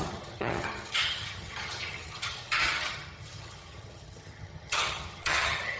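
A series of sharp knocks and bangs at uneven intervals, each dying away with an echo in a bare room; the loudest comes near the end.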